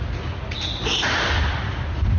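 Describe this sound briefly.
A squash ball being struck and hitting the walls of a neighbouring court.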